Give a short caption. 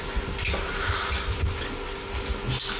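Close-miked eating sounds.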